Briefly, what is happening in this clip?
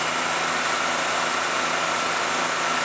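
Heavy farm machinery running steadily: the diesel engines of a New Holland 9682 four-wheel-drive tractor and a Claas Lexion 750 combine harvester at work in wheat.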